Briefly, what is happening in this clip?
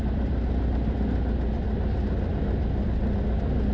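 Single-engine propeller airplane's piston engine running steadily at low taxi power, a deep drone.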